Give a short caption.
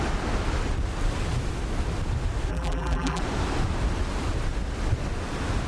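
Ocean surf washing in and out in slow swells, with wind buffeting the microphone as a steady low rumble.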